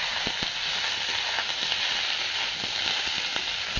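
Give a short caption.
Freshly added chopped radish, radish leaves and sponge gourd sizzling in hot mustard oil in a metal kadai, a steady frying hiss.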